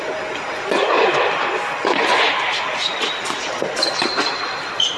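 Tennis ball struck by rackets and bouncing on an indoor hard court: a handful of sharp hits with an echoing tail, the loudest about a second in.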